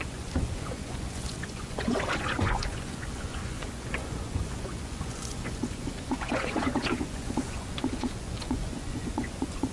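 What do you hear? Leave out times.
Canoe paddle strokes in calm water.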